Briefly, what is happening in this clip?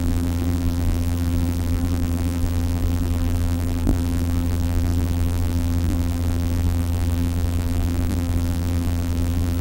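Steady low electrical hum made of a few constant tones over faint hiss, unchanging throughout; no kart engine is heard.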